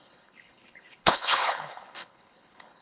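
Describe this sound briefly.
Dry branches and brush rustling.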